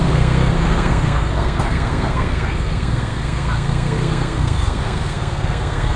Changshou W. St., Sanchong Dist., New Taipei City - Walking in the traditional market
Walking in the traditional market